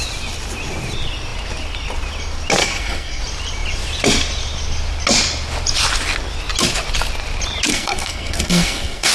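Axe chopping into the trunk of a felled tree: a run of sharp wooden strikes starting about two and a half seconds in, roughly one every second or so.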